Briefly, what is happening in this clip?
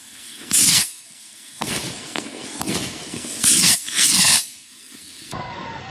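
Bottle rockets launching in quick succession from a rack.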